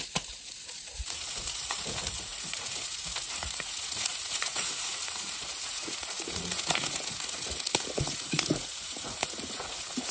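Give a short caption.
Fish frying in hot oil in a pan.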